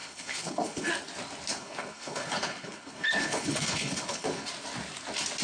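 Collie puppies squeaking and whimpering in short high cries, the sharpest about three seconds in, amid scattered knocks and scrabbling against plastic tubs.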